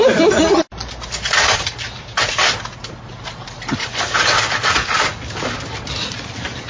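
A sulphur-crested cockatoo's short run of rising and falling calls, then, after a cut, a few noisy scuffling and clattering bursts as bulldogs push one after another through a pet door flap.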